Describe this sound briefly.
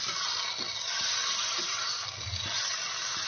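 Chilli paneer sizzling and frying in a kadhai as cornflour slurry is poured in and stirred with a slotted spoon.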